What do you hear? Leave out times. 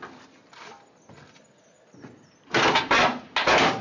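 Rusty sheet-metal hood of an International B414 tractor being forced open by hand.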